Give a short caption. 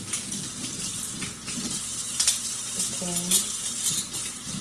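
Kitchen faucet running a thin steady stream into a stainless steel sink, with a few light clinks of cutlery being rinsed and handled under it.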